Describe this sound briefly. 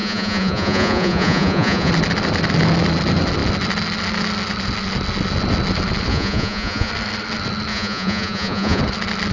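SK450KK2 quadcopter's electric motors and propellers running in flight, a steady multi-tone hum over a rush of air, its pitch stepping up and down now and then as the throttle changes.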